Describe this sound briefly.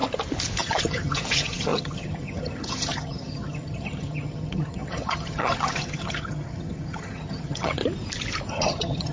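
Wet mud squelching and slopping as feet tread and hands dig into soft tidal mud to open a mudskipper burrow, in short irregular sucks and slaps.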